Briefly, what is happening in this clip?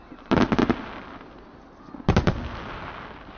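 Starmine fireworks display.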